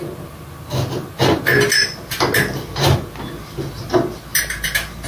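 Light metallic clicks and knocks, about a dozen, from wire connectors being worked onto an oven heating element's terminals and a screwdriver handled against the oven's sheet-metal base. The sharpest knocks come about one and a half seconds in.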